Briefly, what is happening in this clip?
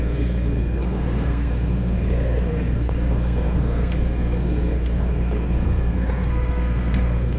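Steady electrical hum and a high, even hiss.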